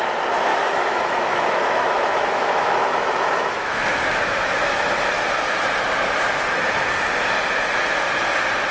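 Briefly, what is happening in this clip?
A freight train of tank wagons rolling past with steady wheel-on-rail noise.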